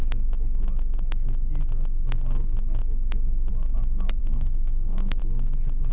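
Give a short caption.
Car interior heard through a dashcam while driving in traffic: a loud, steady low rumble of engine and road noise, with frequent small clicks.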